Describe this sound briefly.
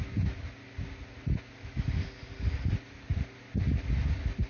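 A man puffing on a cigar: irregular soft, low puffs and pops from his lips and breath, over a steady low electrical hum.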